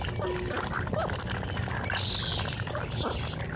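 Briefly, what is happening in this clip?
Ducks dabbling for peas in a water-filled metal bowl: wet slurping and splashing from their bills, with a handful of sharp clacks as bills knock against the bowl.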